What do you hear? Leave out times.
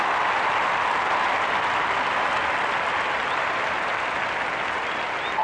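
A large arena audience applauding, a steady dense wash of clapping.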